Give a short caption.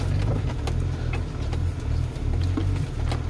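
Hyundai Terracan's engine running at low speed, heard from inside the cabin as it drives over a rough dirt trail. Scattered light knocks and rattles come through.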